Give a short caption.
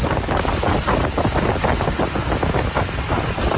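Wind buffeting the microphone of a camera carried in a moving vehicle: a loud, dense rumbling rush with rapid, uneven gusty flutter throughout.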